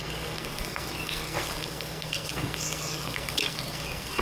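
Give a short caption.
Food sizzling on a hot Blackstone flat-top griddle as pancake batter is poured onto it.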